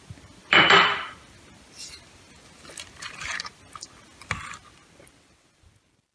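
A plastic spoon stirs thick, creamy soup with crumbled bacon in a stainless steel pot. There is one loud clack about half a second in, then soft wet squelches and a sharp click.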